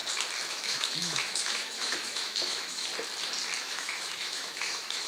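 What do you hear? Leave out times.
Audience applauding steadily.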